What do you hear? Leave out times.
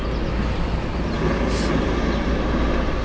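Steady outdoor background noise, a low rumble under an even hiss.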